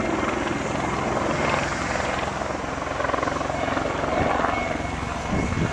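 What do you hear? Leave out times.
Police helicopter flying past and coming in to land.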